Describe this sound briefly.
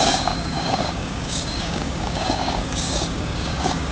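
RC rock crawler's electric motor and gears whining faintly as it crawls up rocks, with a few short scuffing hisses as the tyres work against the stone.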